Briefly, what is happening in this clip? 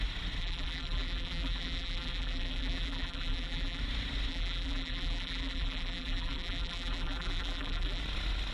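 Suzuki DR650 single-cylinder engine running at a steady cruise, under a constant rush of wind buffeting the helmet-mounted camera's microphone.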